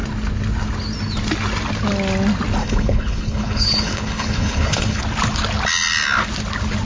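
Two loud, harsh silver gull squawks near the end, each about half a second long, over a steady background of lapping water around feeding Australian pelicans.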